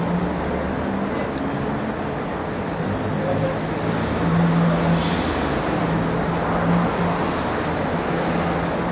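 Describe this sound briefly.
Street ambience: a steady hum of road traffic.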